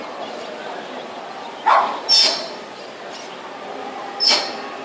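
A trained dog barking on cue: two short, sharp barks about two seconds in and a third near the end, over steady background noise.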